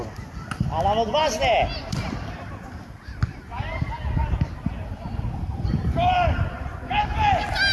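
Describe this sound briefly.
Outdoor football ambience: scattered distant shouts and calls from players and spectators, with a few sharp thuds of the ball being kicked, over a low rumble of wind on the microphone.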